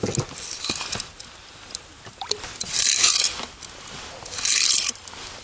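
Close handling noises: a few light clicks, then two short crunchy rustles about a second and a half apart.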